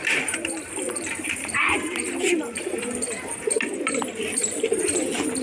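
A flock of domestic pigeons cooing, many overlapping low warbling coos, with scattered light clicks. There is a short, higher-pitched sound about two seconds in.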